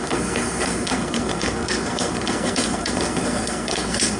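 Small screws being driven by hand with a screwdriver into the plastic chassis of a Roomba 700-series robot vacuum to hold a bumper sensor: a string of faint, irregular clicks and ticks, several a second.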